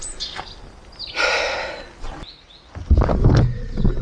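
Rustling and shuffling, a single knock about two seconds in, then loud low thumping handling noise on the camera's microphone near the end as the camera is picked up and moved.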